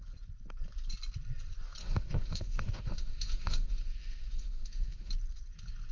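Irregular knocks and clicks, several a second, over a low steady rumble.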